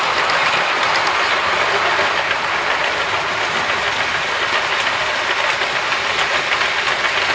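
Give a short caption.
Model trains running on a layout.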